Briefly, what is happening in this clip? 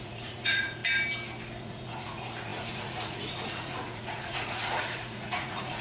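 Kitchen dishes and utensils clattering.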